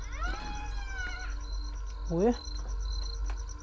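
A single long animal call, about a second long, rising at first and then held and fading slightly. Insects chirr steadily and faintly underneath.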